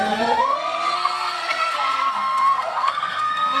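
A crowd of fans, mostly high voices, screaming and cheering together in long overlapping shrieks that slide up and down in pitch.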